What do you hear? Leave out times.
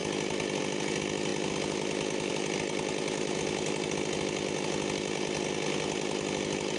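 Stihl chainsaw idling steadily while being run to test its chain brake, which has a makeshift replacement spring.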